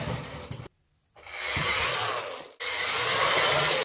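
A toy remote-control car's small electric motor and gears whirring as it drives over carpet. The sound comes in three stretches, each cut off abruptly.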